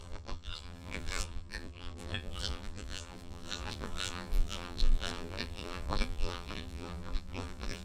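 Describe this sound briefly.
Close-miked biting and chewing of spicy gluten sheets (la pian latiao), a steady stream of crunches and small mouth clicks.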